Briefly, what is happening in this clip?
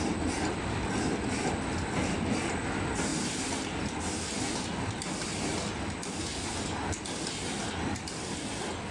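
Automatic blister cartoning machine running: a steady mechanical clatter from its conveyors and pushers.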